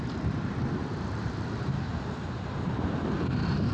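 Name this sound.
jet airliner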